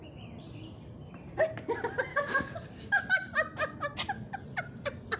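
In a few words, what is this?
laughter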